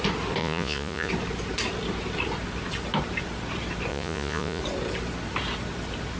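Metal spoon and chopsticks clicking and scraping against instant noodle cups while two people eat. A few scattered light ticks sit over a faint steady hum.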